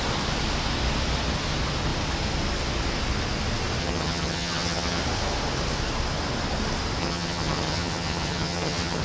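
Steady rain falling, an even hiss with no separate drops or events standing out.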